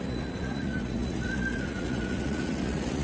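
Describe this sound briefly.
Street traffic.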